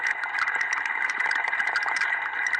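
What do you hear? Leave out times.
Running water in a sink's supply plumbing, picked up by an Aqua-Scope leak detector's direct-contact probe and amplified into a steady hiss with frequent crackles.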